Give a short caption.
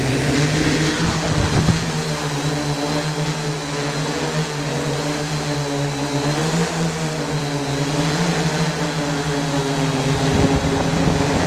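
Eight electric motors and propellers of an Oktokopter XL octocopter running in flight, heard from on board: a steady buzzing hum of several pitches that wavers and dips briefly a few times as the throttle changes.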